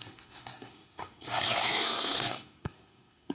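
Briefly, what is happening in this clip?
Hands handling a cardboard iPad box with small taps and rustles.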